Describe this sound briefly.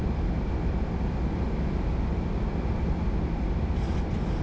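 Flight deck noise of a Boeing 737-800 in flight on approach: a steady, loud rush of airflow and engine noise with a faint steady whine.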